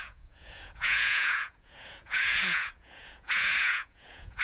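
A man forcefully huffing out breath right at a handheld microphone, a run of hard, hissy exhalations about one every second and a bit.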